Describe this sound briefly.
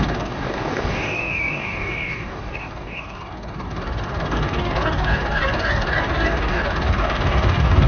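Tractor engine running with a steady knocking chug.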